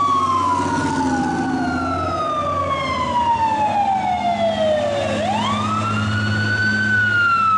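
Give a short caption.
Fire apparatus siren on a wail, sweeping quickly up.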